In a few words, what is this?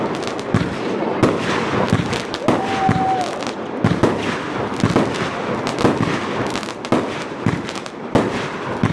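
fireworks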